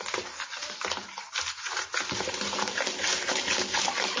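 Wire whisk stirring a thin, milky yeast batter in a plastic bowl, with quick, irregular clicks and splashing as it mixes the starter for a pizza dough.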